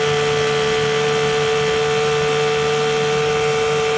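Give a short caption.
15 hp outboard motor running at a steady speed, pushing the small boat through the water, its pitch holding level throughout.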